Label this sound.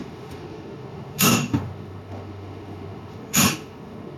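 hammer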